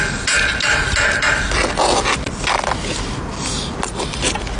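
Hard shells of cooked brown crabs scraping and knocking against each other and the pot as one crab is lifted out of the broth. The scrapes come in a quick run over the first three seconds, followed by a single sharp click about four seconds in.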